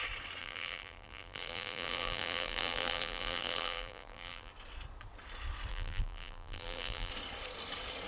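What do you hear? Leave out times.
Electric motor and propeller of an RC glider running as a steady high whine while the model is launched and climbs away.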